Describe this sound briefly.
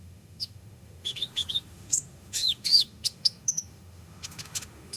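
Male Van Hasselt's sunbird (kolibri ninja) singing vigorously: rapid bursts of high, thin chirps and twitters broken by short pauses.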